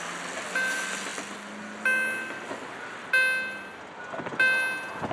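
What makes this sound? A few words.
crossing bell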